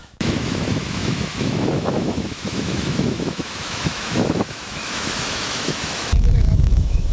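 Small sea waves breaking and washing up a sandy beach. From about six seconds in, much louder wind buffets the microphone as a low rumble.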